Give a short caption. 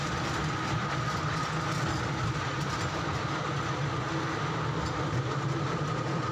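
Amusement-park mini train running steadily along its track, heard from aboard: a constant machine and wheel noise with a steady high whine through it.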